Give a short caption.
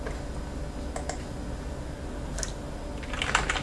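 Computer keyboard typing: a few scattered key clicks.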